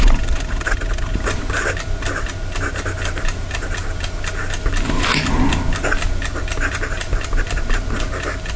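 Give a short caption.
Leonardo Momento Magico fountain pen's medium steel nib writing on notebook paper.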